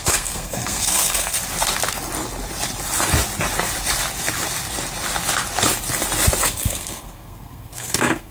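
Plastic mailing bag crinkling and crackling as it is pulled open by hand, with many sharp clicks. There is a short lull about two-thirds of the way through, then a sharp crack.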